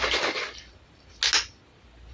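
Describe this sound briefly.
A plastic bottle of micellar cleansing water being handled: four sharp clicks.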